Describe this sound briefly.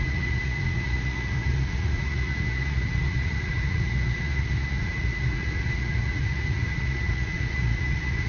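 Steady drone of a powered-up Gulfstream G450 heard in its cockpit: a low rumble under a constant high-pitched whine.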